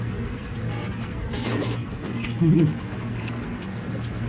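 Mouth sounds of a person eating: soft chewing and small lip clicks, a short breathy rush about one and a half seconds in, and a brief hummed "mm" a little later.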